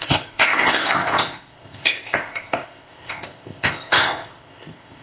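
Metal knife clinking and scraping against a stainless-steel serving tray while watermelon is cut on it. A dense clatter about half a second in is followed by a string of separate sharp clinks.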